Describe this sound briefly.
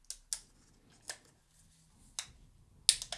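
Clear plastic protective film being peeled off a smartphone: a few faint clicks and crinkles of handling.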